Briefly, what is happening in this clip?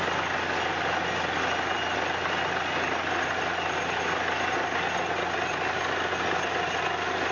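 Truck-mounted borewell drilling rig running steadily while drilling, a constant low engine drone under a loud rushing noise, as muddy water and cuttings are flushed up out of the bore hole.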